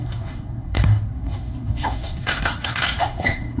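Clear plastic trading-card holders clicking and knocking as cards are handled and set down in a row: one sharp click about a second in, then a quicker run of small clicks and light rustling.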